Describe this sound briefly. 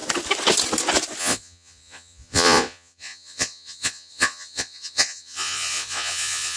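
Irregular sharp knocks and chopping blows on wood or bamboo: single strikes and short quick runs of hits. A thin, steady high tone runs faintly behind them for much of the time.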